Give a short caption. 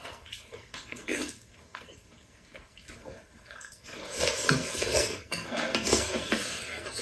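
Two people eating rice cake soup: spoons and chopsticks clinking against ceramic bowls, with slurping of broth and chewing.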